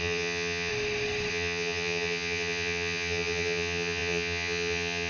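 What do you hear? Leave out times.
TIG welding arc burning steadily on steel pipe during the hot pass: an even hiss with a constant tone running through it.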